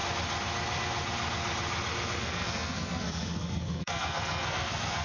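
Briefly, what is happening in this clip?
Big-block V8 engine of a 1980 dually truck idling steadily.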